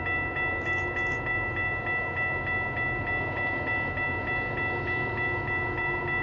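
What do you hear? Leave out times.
A Canadian Pacific AC44CW freight locomotive approaches with a low rumble.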